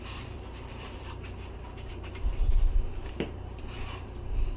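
Eating sounds from spoons and bowls as chili is tasted: a spoon clicks against a bowl once, about three and a half seconds in, with low dull thumps around it, over a steady low hum.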